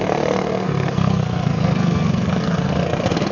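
Racing lawn tractor's engine running steadily as it is driven around the track, its pitch stepping up about a second in.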